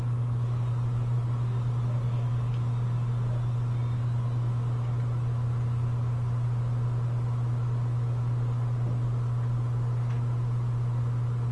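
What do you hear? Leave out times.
A steady low hum that never changes in pitch or level, with a couple of faint clicks.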